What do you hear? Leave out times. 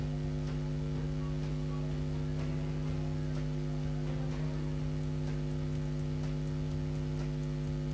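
Steady electrical mains hum from the lecture hall's sound and recording system.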